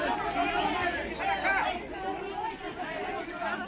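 Chatter of a group of people talking over one another while walking together outdoors.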